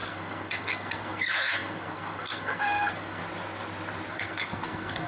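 Pet green parakeet giving short squawks and calls, the loudest a falling screech just before one and a half seconds in and another call about two and a half seconds in, with scattered short clicks between them.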